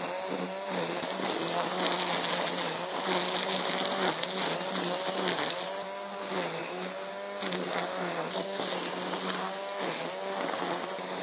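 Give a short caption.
Husqvarna Aspire 18-volt cordless line trimmer running while its nylon line cuts grass, weeds and perennial stems. The motor's whine rises and falls in pitch again and again as the line bites into the growth.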